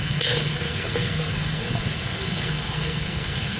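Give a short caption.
Steady background hum and hiss.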